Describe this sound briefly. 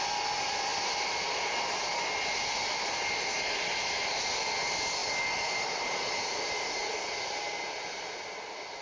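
Ilyushin Il-76 with its four Soloviev D-30KP turbofans running, a high whine over the loud jet rush as the aircraft turns on the runway and heads away.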